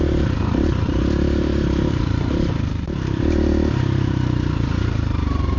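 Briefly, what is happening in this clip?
KTM 350 EXC-F single-cylinder four-stroke dirt bike engine, running under changing throttle while riding.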